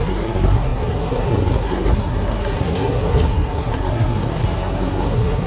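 ArmaTrac 1104 Lux tractor running steadily while it pulls a Vogel Noot inter-row cultivator through maize, the cultivator working the soil between the rows. A faint steady high whine runs over the engine noise.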